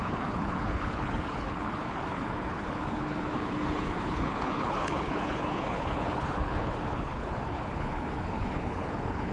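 Jet engines of a low-flying Boeing 747 heard at a distance: a steady rumble with a faint hum that fades about halfway through.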